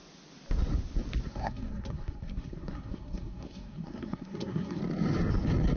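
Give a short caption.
Wind rumbling on the camera microphone, with scattered knocks of footsteps and handling.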